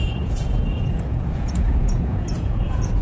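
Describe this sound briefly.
Graphite pencil scratching on sketchbook paper in short strokes, over a steady low background rumble.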